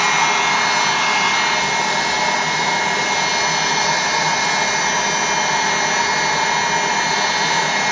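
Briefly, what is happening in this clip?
Four short high hisses.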